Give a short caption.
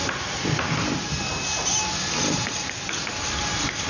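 Workbench assembly of an RC crawler chassis: parts clicking and knocking, with repeated short bursts of a cordless drill/driver whirring as screws are driven.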